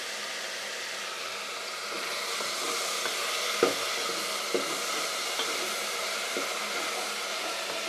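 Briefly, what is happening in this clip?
Tomatoes cooking in a steel pot on a gas burner: a steady hiss, with a few light clicks and knocks.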